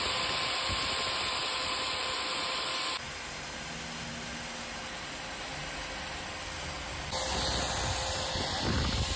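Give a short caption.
Electric angle grinder with an abrasive brush sanding the rough surface of an old tree-trunk slab.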